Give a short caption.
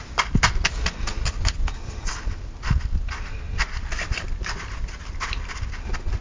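Fingers stirring and pressing cat grass seeds into a tray of loose granular substrate: a gritty crunching rustle made of many small, irregular clicks.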